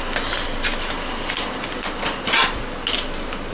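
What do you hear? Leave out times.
Trading cards being handled and sorted: faint, scattered clicks and light rustles of card stock.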